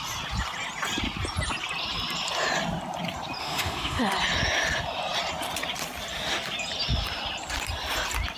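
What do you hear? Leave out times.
Outdoor ambience with faint wild bird chirps and wind noise, along with rustles and knocks from a phone being handled.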